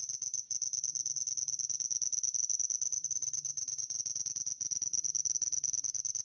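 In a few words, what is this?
insect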